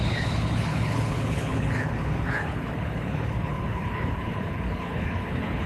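Road traffic: a steady low rumble of vehicle engines, with a few short high-pitched blips about one and a half seconds in and a held tone around the middle.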